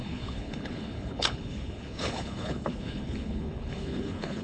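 Wind rumbling on the microphone, with one sharp click about one and a half seconds in and a few faint ticks a second later.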